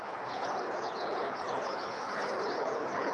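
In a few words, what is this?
jet airliner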